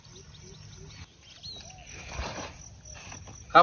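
Steady, high-pitched drone of insects over a rice field, with a low rumble of wind on the microphone. There is a brief rustle about two and a half seconds in, and a man's voice briefly near the end.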